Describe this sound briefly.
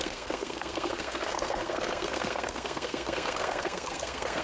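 Bicycle mechanism making a dense, rapid clicking and rattling.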